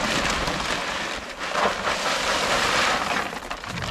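Shelled corn pouring from a feed bag into a wooden trough feeder, kernels rattling down in a steady rush.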